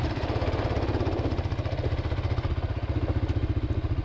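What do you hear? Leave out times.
A quad ATV's engine running steadily under way on a gravel road, heard close up from the machine, with a broad rushing noise from the chain-link drag it tows over the gravel.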